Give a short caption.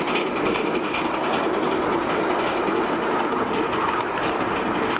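Ride-on live-steam miniature train running along its track: a steady rumble and clatter of the cars' wheels on the rails, mixed with the locomotive's steam exhaust.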